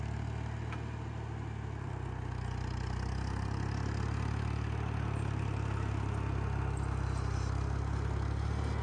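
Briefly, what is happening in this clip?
Farm tractor engine running steadily and close by while the front-end loader works a snowbank.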